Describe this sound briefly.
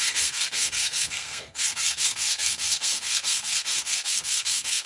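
Hand-sanding a steel axe head with abrasive paper: a rasping hiss in quick, even back-and-forth strokes, with three short pauses.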